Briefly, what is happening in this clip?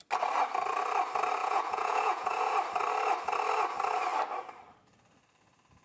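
Starter motor cranking a Yamaha F225 V6 outboard with its spark plugs out and fuel injection disabled, for a compression test.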